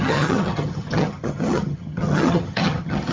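Hard-shell suitcase being unlocked and opened by hand: a few sharp clicks and the rubbing and scraping of the plastic shell as the lid is lifted.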